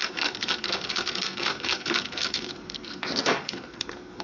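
Small screwdriver working the screws of a plastic camera's battery cover: a quick run of light clicks and scrapes that thins out after about two and a half seconds into a few separate clicks as the cover is handled.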